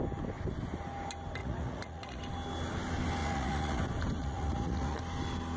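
Steady low drone of an aircraft engine running at the airport, swelling slightly about halfway through, with a few sharp clicks.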